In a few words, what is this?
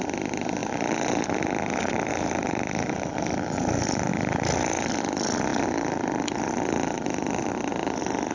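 kitten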